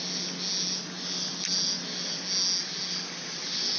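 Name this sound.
insects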